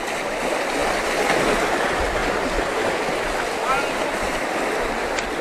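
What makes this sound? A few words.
surf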